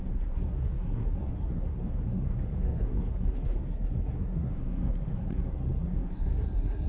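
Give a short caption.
Mack Granite snowplow truck running down the road, heard from inside its cab: a steady low diesel drone and road noise.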